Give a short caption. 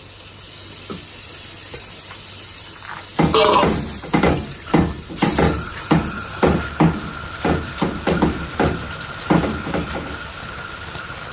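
Raw beef chunks in hot oil in an aluminum caldero being stirred and turned with a silicone spatula.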